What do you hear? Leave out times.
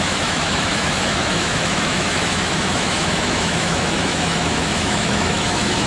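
Small engine-driven rice mill running: a loud, steady mechanical din from the engine and milling machinery.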